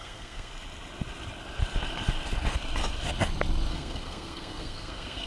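Low rumbling noise on a fishing-rod camera's microphone, with several sharp knocks and handling sounds. Water splashes right at the camera, and the noise is loudest between about two and four seconds in.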